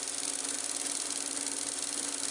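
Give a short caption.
Embroidery machine stitching at speed: a loud, steady, rapid needle chatter over a constant motor hum.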